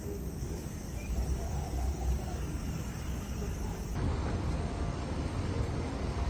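Low, steady background rumble, with a sudden change in its sound about four seconds in.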